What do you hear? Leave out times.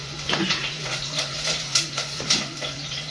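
Light clinks and knocks of a knife and kitchen utensils on a stainless steel sink and drainer, scattered throughout.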